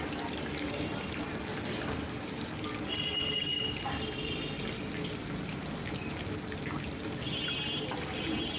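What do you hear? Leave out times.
Mutton chaap frying in hot oil on a large flat pan: a steady sizzle and bubbling.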